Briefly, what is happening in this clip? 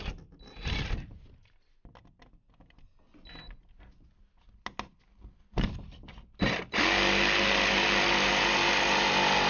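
DeWalt 20V cordless jigsaw cutting through a barn board sheathing panel in several runs.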